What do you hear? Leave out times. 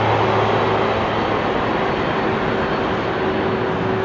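Boeing 767-300F freighter's two turbofan engines running at taxi power as it rolls past.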